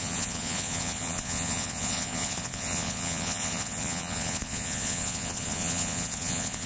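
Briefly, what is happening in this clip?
Stick-welding arc from a 6010 electrode running the root pass on a steel pipe joint: a steady hiss with small crackles, without a break. Under it, the steady hum of an engine running.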